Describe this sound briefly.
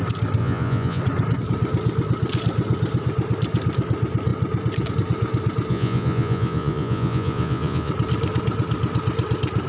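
Motorised outrigger fishing boat's engine running steadily under way.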